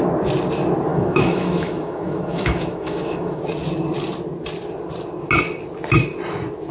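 A fork clinking and scraping against a ceramic bowl while stirring crumbled cheese and chopped coriander together, with a handful of separate clinks spread through and the sharpest about one and a half seconds in.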